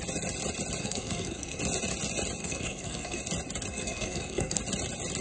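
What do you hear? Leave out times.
Ground fountain fireworks spraying sparks: a steady rushing noise with rapid small flickers and pops.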